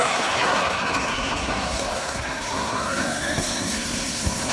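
Electric motor and gear whine of a radio-controlled rock crawler being driven, its pitch gliding up and down with the throttle. A sharp knock comes near the end.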